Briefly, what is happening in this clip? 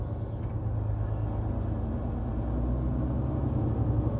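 Caterpillar C15 diesel of a Peterbilt 389 running under way, heard from behind the cab near the exhaust stacks as a deep steady engine note.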